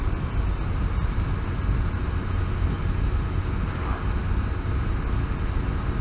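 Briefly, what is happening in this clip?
Yamaha RD125LC YPVS liquid-cooled two-stroke single running at a steady cruise on the road, under a heavy, even rumble of wind on the microphone.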